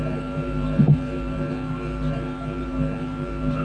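Steady electrical mains hum with many overtones, with one brief low thump about a second in.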